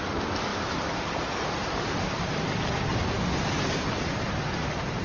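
Steady rush of waves and wind on the microphone, with a low hum underneath that swells briefly about two and a half to three and a half seconds in.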